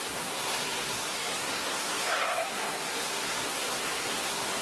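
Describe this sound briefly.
A steady, even hiss like rushing air or water, with no rhythm and no change. It is the background noise of a large mall atrium while a crowd stands silent.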